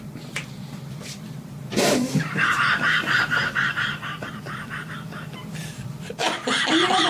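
Padded hospital chair cushion letting out a rush of air with a fart-like noise as a person sits down on it, starting about one and a half seconds in and lasting about two seconds. A man's laughter breaks out near the end.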